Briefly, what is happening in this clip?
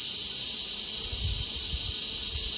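Steady, high-pitched chorus of insects.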